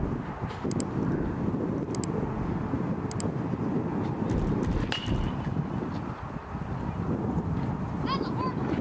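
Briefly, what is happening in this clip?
Indistinct kids' voices over a steady low rumbling noise.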